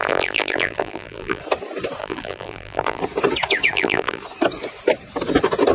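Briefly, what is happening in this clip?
Hand work on a steel pickup tailgate: scattered clicks, knocks and scraping as a new tailgate handle and its rod clips are fitted.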